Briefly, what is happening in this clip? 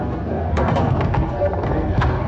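Foosball play: the ball and the rod-mounted men clacking hard against each other and the table.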